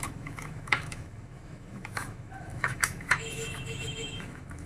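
Scattered light clicks, taps and crinkles of a small cardboard earbud box and its plastic packaging being handled and opened by hand, over a low steady hum.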